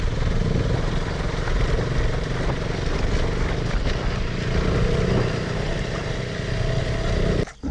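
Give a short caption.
An off-road vehicle's engine running loudly under way, its pitch shifting a few times.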